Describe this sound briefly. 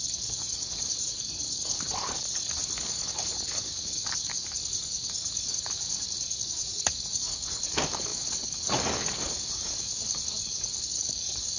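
Steady high-pitched chorus of insects trilling, with a few faint knocks scattered through it.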